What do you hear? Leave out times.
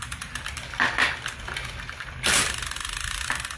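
Bicycle drivetrain being turned by hand.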